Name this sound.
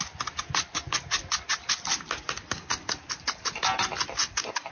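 knife chopping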